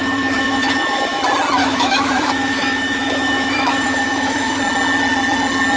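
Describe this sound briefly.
Silhouette Cameo cutting machine running a cut on a printed sheet on its mat: a steady motor whir whose tones stop and restart as the carriage and mat change direction, with a few sharp clicks.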